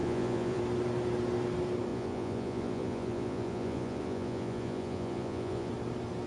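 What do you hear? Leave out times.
Gas furnace starting on a call for heat: the draft inducer motor hums steadily while the hot surface igniter heats.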